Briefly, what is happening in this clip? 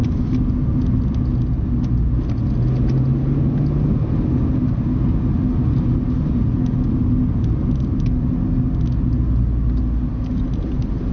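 Car driving on the road: steady engine hum and low road rumble, the engine note shifting up and down with speed.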